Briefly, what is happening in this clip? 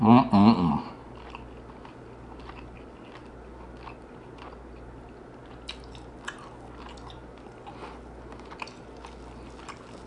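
Close-miked chewing of a bite of tomahawk ribeye steak: soft, faint mouth clicks and smacks throughout.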